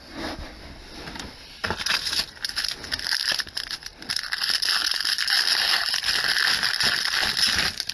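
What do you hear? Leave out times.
Foil booster-pack wrappers crinkling and tearing as packs of trading cards are handled and opened.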